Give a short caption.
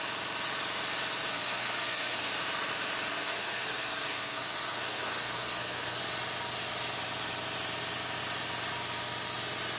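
CNC plasma cutter torch cutting steel plate: the plasma arc gives a loud, steady hiss.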